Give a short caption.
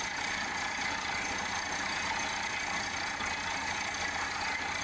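Borewell drilling rig running steadily while drilling: a continuous, unbroken engine drone with a hiss over it as the drill pipe turns in the hole.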